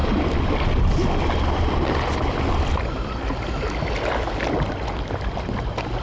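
Wind rumbling on the microphone over sea water moving against a breakwater, with a few faint clicks. The rumble eases about three seconds in.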